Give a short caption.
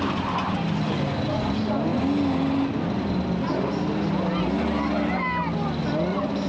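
Engines of several banger-racing vans, Ford Transits among them, running and revving as they race past, their pitches rising and falling throughout.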